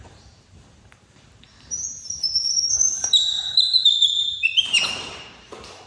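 Baby macaque screaming: a run of high-pitched, falling shrieks lasting about three seconds, starting about two seconds in and ending in a harsher, rougher cry. A hungry infant's scream, calling its mother for food.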